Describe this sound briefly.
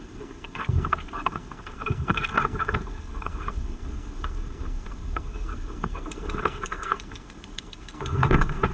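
Irregular underwater clicks, taps and knocks around a submerged crab trap, muffled by the GoPro's waterproof housing, with a few louder knocks scattered among them and a low rumble underneath.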